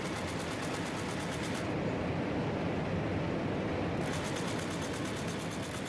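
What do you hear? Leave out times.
BQ198 automatic warp knotting machine running, its knotting head clattering in a fast, even rhythm as it ties warp threads one after another.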